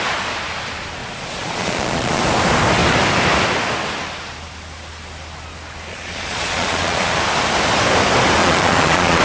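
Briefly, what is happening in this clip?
Sea waves washing onto a beach, rising and falling in about five slow swells.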